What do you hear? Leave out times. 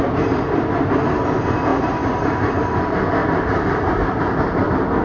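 A geared steam locomotive hauling open passenger cars, heard from aboard the train: a steady rumble of wheels and running gear on the rails, with a thin wheel squeal on the curve.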